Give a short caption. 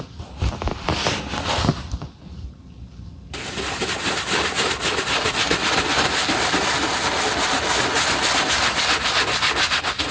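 A bristle brush scrubbing soapy lather on a leather boot in quick strokes.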